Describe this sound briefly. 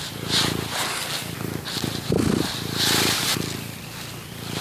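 Orange tabby cat purring steadily, recorded right up against her fur.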